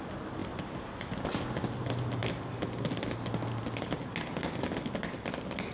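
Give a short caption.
Footsteps and a wheeled suitcase rolling over paving, heard as a string of irregular taps and clicks.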